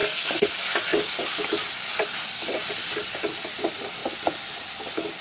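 Chicken pieces sizzling in hot coconut oil in a clay pot while a spatula stirs them, with repeated scraping strokes against the pot, about three a second.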